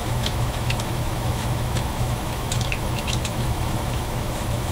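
Mechanical pencil tracing around a paper template on cardboard: a few faint scattered ticks and scratches over a low steady hum.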